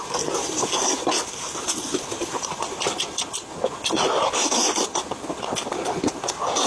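Close-miked eating: a person chewing and lip-smacking on braised meat, with many short, irregular wet mouth clicks.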